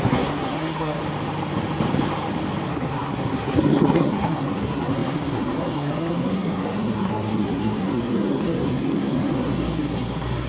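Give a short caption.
Off-road vehicle's engine running while driving a rough sandy trail.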